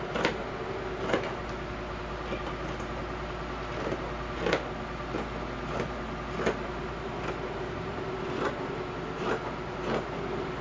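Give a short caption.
Steady machine hum, with scissors cutting knit fabric on a table over it.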